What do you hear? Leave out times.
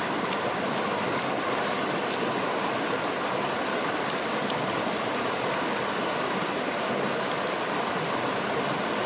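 Shallow stream rushing over rocks: a steady, even rush of water.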